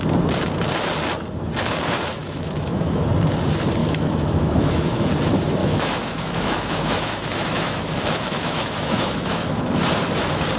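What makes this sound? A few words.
rain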